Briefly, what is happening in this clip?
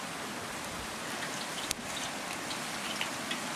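Small wood cooking fire crackling under a pan of hot oil: a steady hiss with scattered small pops.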